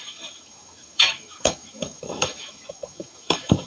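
Ballpoint pen tip jabbing and scraping at the taped edge of a cardboard box to open it: a few sharp clicks and taps with short scuffs between.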